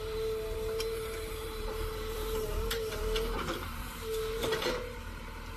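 JCB 3DX backhoe loader running, its diesel engine rumbling under a steady high whine that breaks off briefly twice, with a few sharp knocks, the loudest just after four and a half seconds in.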